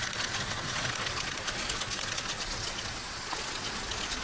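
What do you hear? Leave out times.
H0-scale model train running on the layout's track.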